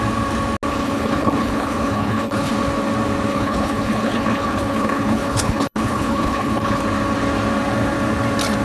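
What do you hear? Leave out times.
Steady hum and rush of a street-food stall's kitchen equipment, a gas wok burner and ventilation.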